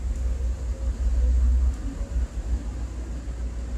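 Wind buffeting the microphone in an uneven low rumble, strongest about one and a half seconds in, over the steady drone of a harbour tug's engine.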